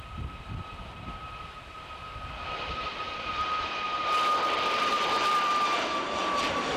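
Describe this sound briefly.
Boeing 737 jet airliner passing.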